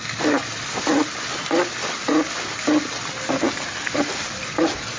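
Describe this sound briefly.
Push broadcast spreader loaded with weed-and-feed granules, rolling over the lawn with its spinner and gearing rattling and granules scattering.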